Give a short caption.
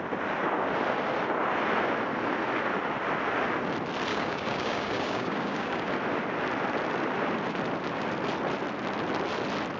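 Wind rushing over the microphone of a camera on a moving Yamaha XTZ 750 Super Ténéré motorcycle, a steady loud roar of wind and road noise with the bike's parallel-twin engine running underneath.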